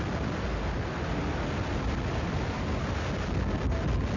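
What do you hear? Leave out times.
Loud, steady wind rush buffeting the microphone of a camera riding on a moving motor scooter, mixed with road and engine noise.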